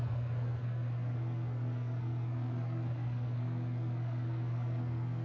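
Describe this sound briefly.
20-inch box fan with a McMillan shaded-pole motor running on high with a cheaper, flimsier blade set: a steady rush of air over a steady low motor hum.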